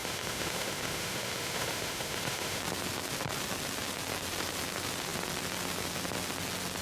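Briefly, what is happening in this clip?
Steady hiss and faint low hum of an old videotape transfer with no recorded sound.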